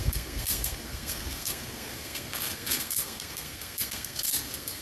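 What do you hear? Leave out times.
Metal tent poles being unpacked from a nylon stuff sack and fitted together: rustling of fabric and a string of short sharp clicks and clacks as the pole sections knock and snap into each other. A faint steady high whine runs underneath.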